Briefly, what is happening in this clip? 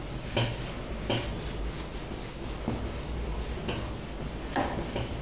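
A pen tapping and clicking while notes are written, about six light taps at uneven intervals.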